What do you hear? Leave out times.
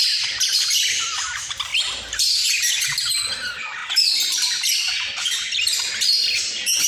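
Budgerigars warbling and chattering without pause, many high chirps and squawks overlapping from several birds at once.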